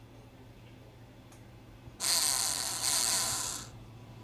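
Small brushed DC motor spinning with a high-pitched whir for about a second and a half, a screwdriver tip held against its shaft, then stopping. A relay switches it on for about a second in every four. A steady low hum underlies it.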